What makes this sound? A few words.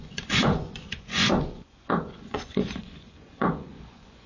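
knife chopping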